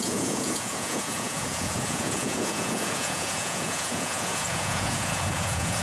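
Kubota rice combine harvester's diesel engine running steadily.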